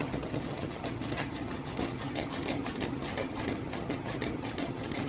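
Fingers scratching and tapping on a split-bamboo mat: a rapid, irregular clatter of small clicks over a steady low hum.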